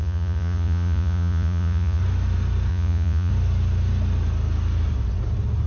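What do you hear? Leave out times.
CFMOTO ZForce 950 side-by-side's V-twin engine running steadily with a low drone, its pitch dipping and rising a little a couple of times.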